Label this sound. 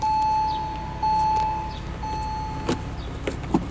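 car engine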